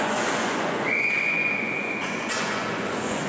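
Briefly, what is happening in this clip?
Steady noisy ice-rink sound of a hockey game in play.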